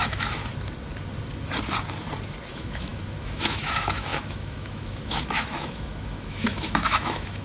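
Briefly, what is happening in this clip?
Hands kneading soft bread dough on a wooden cutting board: the sticky dough tears, crackles and squishes as it is folded and pressed, with irregular soft taps against the board.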